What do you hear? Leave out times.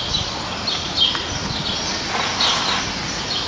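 Cat crunching dry kibble in scattered sharp clicks.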